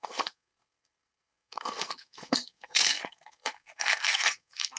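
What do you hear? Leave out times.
Trading cards and card boxes being handled with scattered short taps and slides.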